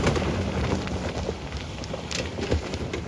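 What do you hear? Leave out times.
Jeep Grand Cherokee 3.0 CRD V6 turbodiesel pulling up a steep trail of loose stones, its revs rising and falling several times, with stones crunching and cracking under the tyres.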